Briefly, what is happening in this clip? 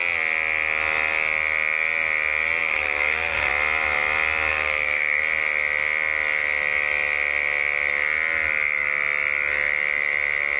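Racing runabout's outboard engine running hard at racing speed, heard from aboard the boat.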